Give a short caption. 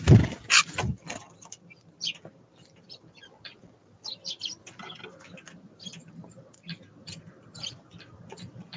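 Birds at a wooden feeder tray: scattered light ticks and taps of feet and beaks on the wood and seed.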